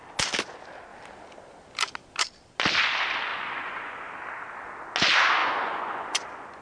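Ruger 10/22 firing CCI Quiet 710 fps .22 LR: two quiet shots about two and a half seconds apart, each trailing off in a long fading hiss. Sharp metallic clicks of the action being worked by hand come between them, because the low-velocity rounds don't eject and cycle the semi-automatic action.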